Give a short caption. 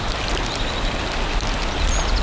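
Outdoor ambience: small birds chirping.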